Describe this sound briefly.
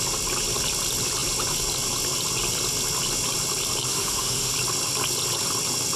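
Small electric circulation pump running steadily, with water flowing from a tube and splashing into a small tank. A steady high whine runs over the water noise.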